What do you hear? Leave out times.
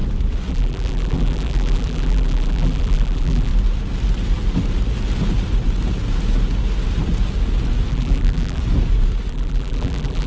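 A car driving in the rain: a steady low rumble of engine and road, with the hiss of rain and wet tyres over it.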